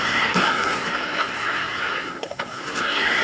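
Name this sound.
model train motor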